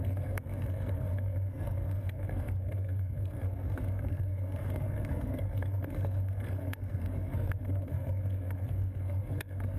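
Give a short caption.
Steady, loud low rumble of road vibration and wind noise picked up by a seat-post-mounted GoPro Hero 2 on a moving bicycle, with faint small rattles over it.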